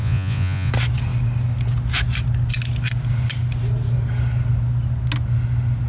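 Metal clinks and clicks of a socket and breaker bar being handled and fitted onto the nut of a motorcycle's centrifugal oil filter spinner, the sharpest three coming close together about two and a half seconds in, over a steady low hum.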